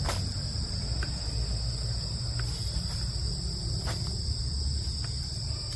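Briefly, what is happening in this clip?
Insects trilling in a steady, unbroken high-pitched drone, with a few sharp clicks or taps scattered through.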